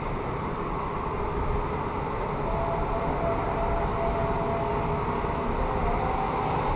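Twin-engine jet airliner on final approach: a steady rumble of its engines that grows slightly louder, with a faint whine coming in about two and a half seconds in.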